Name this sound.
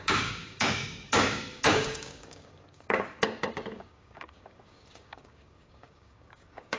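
hammer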